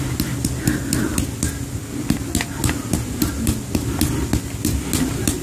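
Light, quick taps, irregular at about three to four a second: a hand knocking a small plastic toy container to shake loose the powder inside.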